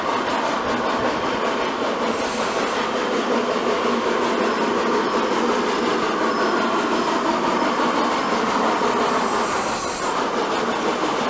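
Czechoslovak ČSD class 498.0 'Albatros' steam locomotive 498.022 running past at low speed: a steady rush of steam and rolling-wheel noise.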